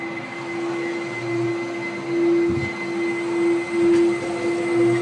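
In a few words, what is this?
air pump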